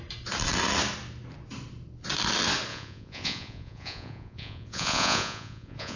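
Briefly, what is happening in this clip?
Wire-feed welder laying short tack welds along a steel plate edge.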